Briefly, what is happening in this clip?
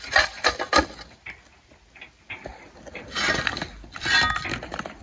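A shovel scraping up lumps of charcoal and tipping them onto a pit, the charcoal clattering and clinking in scattered bursts.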